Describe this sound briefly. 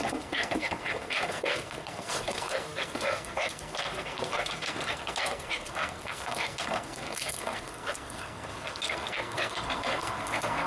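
Golden Retriever puppies whimpering and yipping: many short, high sounds in quick, irregular succession.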